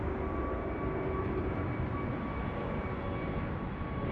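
Large jet airliner flying low overhead with its landing gear down: steady jet engine noise with a thin high whine running through it.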